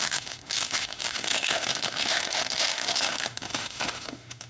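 Foil wrapper of a trading-card pack crinkling as it is torn open and peeled off the cards: a dense run of crackling that dies away about four seconds in.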